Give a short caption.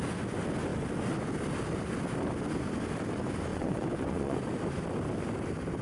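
Steady wind buffeting the microphone: a dense low rumble with a hiss above it, even throughout, with no clear engine note.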